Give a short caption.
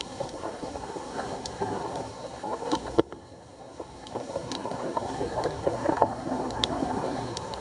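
Underwater ambience picked up by a submerged camera in a canal: a steady rushing murmur of water with scattered sharp clicks.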